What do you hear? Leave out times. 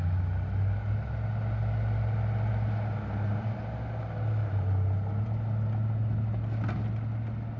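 Heavy construction machine's diesel engine running steadily.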